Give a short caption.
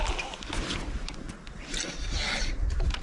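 Handling of a baitcasting rod and reel: rustling with a few sharp clicks.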